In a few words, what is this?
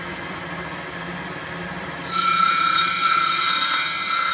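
circular saw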